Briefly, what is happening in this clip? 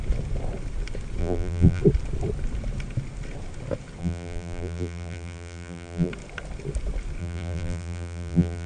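Muffled underwater sound picked up by a diving camera: low churning of water and bubbling.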